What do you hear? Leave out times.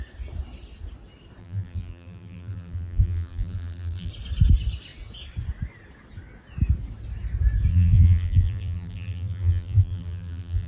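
Songbirds chirping and singing off and on, over irregular low rumbles of wind buffeting the microphone, strongest in a few gusts.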